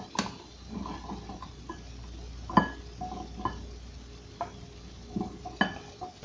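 Bean salad being scraped out of a stainless steel mixing bowl into a glass bowl with a plastic spatula: soft scraping and sliding, with a few scattered light clicks and taps of spatula and bowl.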